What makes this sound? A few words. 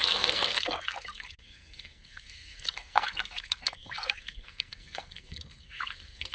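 running water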